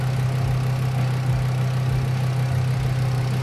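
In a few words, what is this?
car engine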